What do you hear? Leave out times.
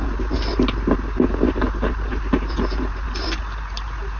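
Close-miked chewing of a dry, crumbly pressed block.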